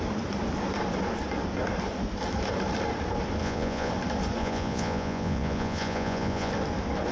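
Steady rain with scattered drop ticks, under a low rumble of thunder that swells near the end.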